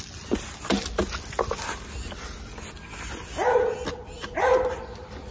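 A metal-topped wooden beehive outer cover is knocked several times, sharply, to clean dead bees out of it. Then a dog whines twice, briefly, about a second apart.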